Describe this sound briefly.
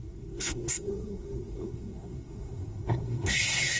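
Spinning reel's drag letting out line under a hooked fish's pull.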